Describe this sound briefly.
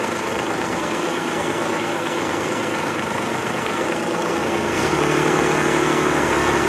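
Kubota B2601 compact tractor's three-cylinder diesel engine running while its front loader lifts a log.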